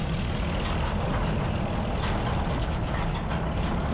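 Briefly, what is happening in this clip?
Vintage Farmall tractor's four-cylinder engine running steadily as the tractor drives along.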